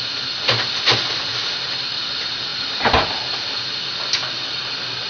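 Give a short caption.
A few scattered knocks and clunks of kitchen things being put away.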